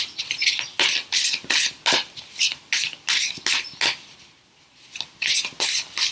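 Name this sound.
bird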